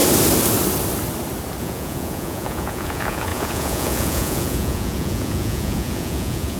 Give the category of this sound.
Soundscapes > Nature